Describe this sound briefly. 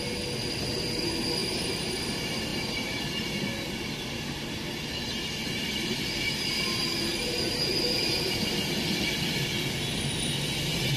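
Avanti West Coast Class 390 Pendolino electric train rolling past the platform: a steady rumble of wheels on rail, with faint high squealing tones from the wheels.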